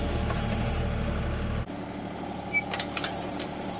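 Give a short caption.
Compact tractor engine running while a John Deere 270B backhoe's hydraulics lift and set down a dug-out tree stump.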